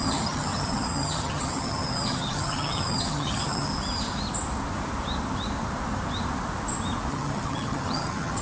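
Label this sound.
birds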